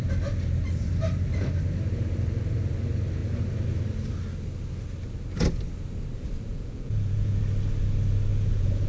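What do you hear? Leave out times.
Toyota Tundra pickup's engine running, heard as a steady low drone from inside the cab.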